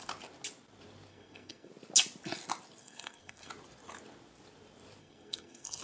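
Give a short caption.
Crushed ice being bitten and chewed, with crisp irregular crunches.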